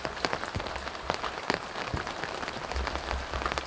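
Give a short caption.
Rain falling, with many separate drops striking wet ground.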